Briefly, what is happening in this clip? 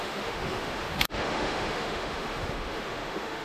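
Steady rushing of a fast river running over rapids, with some wind on the microphone.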